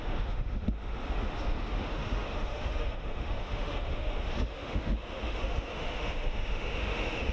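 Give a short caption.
Loud outdoor street noise: a steady low rumble with a hiss over it and no clear single event.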